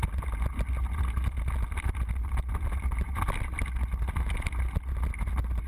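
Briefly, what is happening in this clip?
Mountain bike rolling fast down a bumpy dirt trail: wind buffeting the microphone as a steady low rumble, over a constant dense rattle of the bike and its mount over the bumps.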